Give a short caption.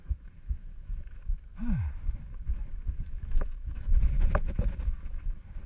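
Mountain bike riding fast down a dirt singletrack: a steady rumble of tyres on the trail and wind buffeting the GoPro microphone, with frequent knocks and rattles from the bike over the rough ground.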